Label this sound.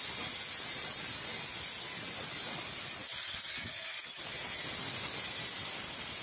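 angle grinder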